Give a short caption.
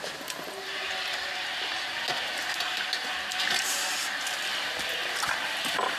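Water splashing and dripping as a whole coconut is lifted out of a metal pot of hot water, with a few sharp knocks.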